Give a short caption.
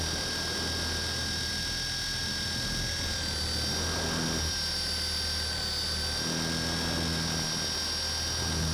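Radio-controlled Hughes 300 model helicopter in flight, heard from its own onboard camera: a loud steady high-pitched motor-and-rotor whine over a low rumble.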